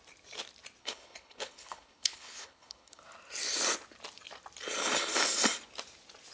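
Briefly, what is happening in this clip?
A person eating spicy instant ramyeon noodles: about five long, loud slurps of noodles, with chewing and crunching clicks in between.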